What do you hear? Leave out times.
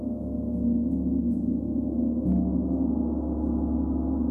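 Large Tibetan gong played with a soft mallet: a deep, sustained hum of many overlapping tones that keeps ringing.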